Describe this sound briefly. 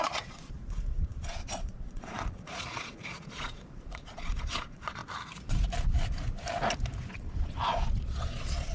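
Kitchen knife cutting and scraping through a whole fish's scaly skin and flesh on a plastic cutting board, with irregular clicks and scrapes of the blade and the fish being handled.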